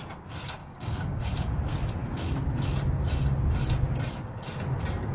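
Hand ratchet clicking in quick, even strokes, about three or four a second, as a skid plate clamp screw is driven onto the motorcycle frame; the clicking stops near the end. A low steady rumble comes in about a second in.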